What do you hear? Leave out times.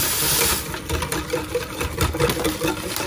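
Wire whisk beating gelatin powder into hot water in a glass measuring cup: a fast, continuous clicking of the metal wires against the glass as the liquid is stirred.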